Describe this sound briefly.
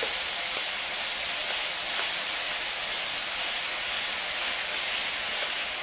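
Banana slices frying in hot ghee in a pan: a steady sizzling hiss, with a few light taps and scrapes of a spatula as they are stirred.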